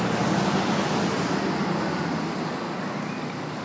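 A car passing on the street, its tyre and engine noise slowly fading away.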